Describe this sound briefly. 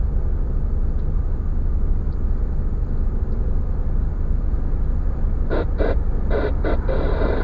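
Steady low hum inside a stationary car's cabin.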